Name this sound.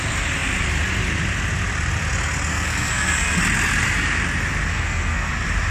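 tractor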